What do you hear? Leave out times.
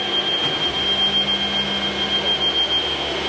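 Ground support machinery for Avro Vulcan XL426 running steadily: an even drone with a constant high-pitched whine over a low hum.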